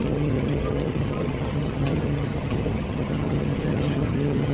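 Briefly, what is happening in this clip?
Passenger train coaches rolling past close by as two trains cross, heard from a window of one of them: a steady rumble of wheels on rails, with a few sharp clicks.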